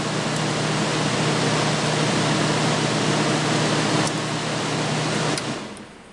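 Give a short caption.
Vintage Westinghouse 5,000 BTU window air conditioner running with a steady hum and airflow noise.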